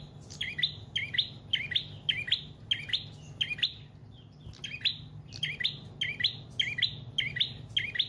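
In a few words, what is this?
tailorbird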